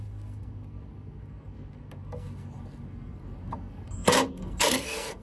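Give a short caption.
Diesel engine of a Thermo King TriPac APU running steadily.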